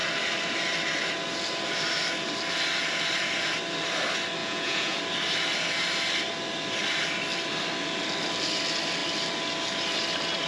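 Shop vacuum running with a steady motor whine as its hose sucks dry leaves and squirrel-nest debris out of a car's engine bay.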